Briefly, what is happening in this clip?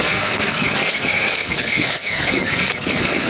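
Electric motor and gearbox of an RC rock crawler whining as it drives over stones.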